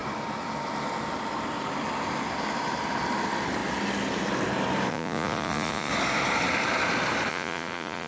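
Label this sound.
vehicle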